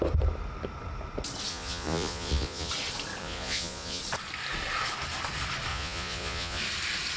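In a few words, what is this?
water tap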